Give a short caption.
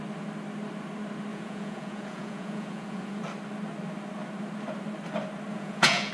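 Steady electrical hum of shop equipment.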